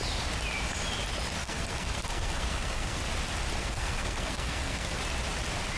Mont-Saint-Guibert, Belgique - Rain
It's raining since a long time. It's a small storm. Trees trickle on the ivy. It's a quiet place, the road is so bad (very old cobblestones) that nobody's passing by there. And rain fall, fall and fall again !